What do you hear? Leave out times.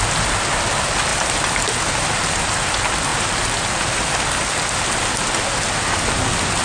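Steady rain falling on a surface, with a constant hiss and scattered individual drops ticking, a few of them louder than the rest.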